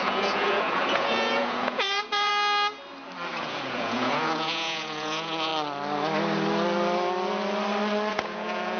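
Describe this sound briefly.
Rally car engines revving hard through tight circuit corners, the pitch climbing and falling with each gear change and lift.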